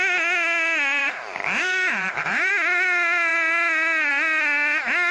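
Large two-stroke chainsaw running at full throttle as it cuts into a huge tree trunk. Its pitch drops sharply and recovers a few times as the chain bogs in the cut, most deeply about one and a half seconds in.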